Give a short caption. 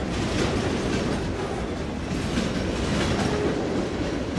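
Freight cars of a mixed manifest train rolling past close by.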